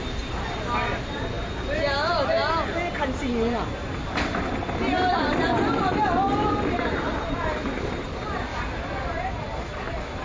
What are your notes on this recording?
walking in the market, Traffic Sound, Walking south direction, Binaural recordings